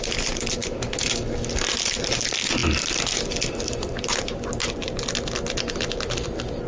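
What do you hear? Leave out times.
Wrapper of a 2022 Bowman Baseball trading-card pack being torn open and crinkled by hand, in two spells of crackly rustling.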